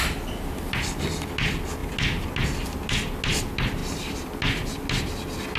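Chalk writing on a blackboard: irregular short taps, about two a second, each with a brief scratchy stroke as the letters are formed.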